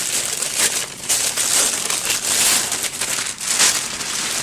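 White paper packing crinkling and rustling as it is unwrapped by hand from an item out of the box, in irregular swells.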